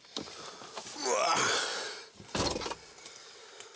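A Volkswagen van's door slammed shut with one sharp thud about two and a half seconds in. Before it comes a wavering, pitched sound lasting about a second as someone climbs into the seat.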